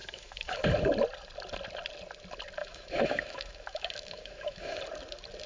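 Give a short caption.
Muffled underwater sound picked up by a submerged action camera.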